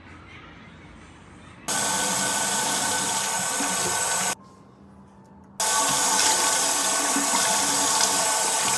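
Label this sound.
water tap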